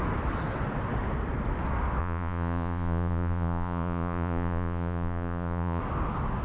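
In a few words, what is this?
wind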